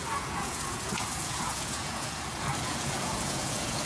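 Steady hiss of a garden hose spraying water, with one short sharp click about a second in.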